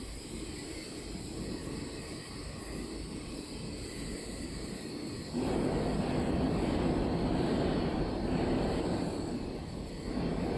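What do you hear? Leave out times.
Steady workshop machinery noise.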